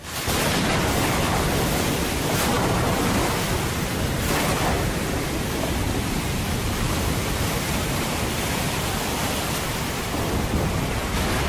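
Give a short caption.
Lake water surging and splashing around people wading in the shallows.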